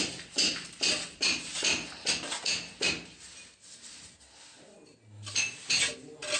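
Steel masonry tools scraping through wet cement mortar and knocking on bricks: a run of sharp scrapes about two a second, a pause, then a few more near the end.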